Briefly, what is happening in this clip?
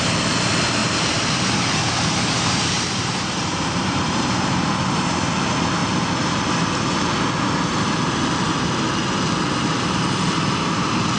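Deutz-Fahr M2680 combine harvester at work threshing wheat: a steady engine drone under load mixed with the whirring of its threshing gear.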